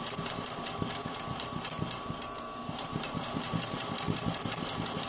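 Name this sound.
sewing machine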